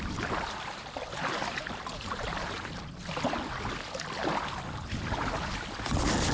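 Small waves lapping at the waterline, with wind buffeting the microphone. Near the end a louder rush lasts most of a second.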